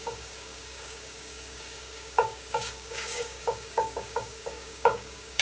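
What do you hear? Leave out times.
Wooden spatula scraping and knocking against the inside of a cast-iron Dutch oven while stirring tomato paste into hot oil, each stroke leaving a short ringing note from the pot, over a faint sizzle.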